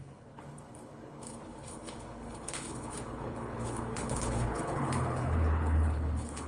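Soft rustling and small clicks of thread being pulled and wound tight around a ball of cotton stuffing by hand. A low rumble swells through the second half and is the loudest sound around five and a half to six and a half seconds in.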